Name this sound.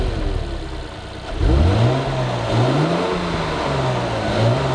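car engine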